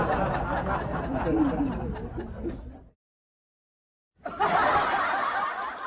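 Laughter and chuckling, fading out about two and a half seconds in; after more than a second of dead silence, laughter starts again.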